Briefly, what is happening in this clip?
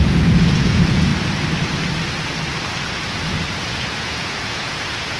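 Heavy rain falling steadily onto waterlogged ground and leaves.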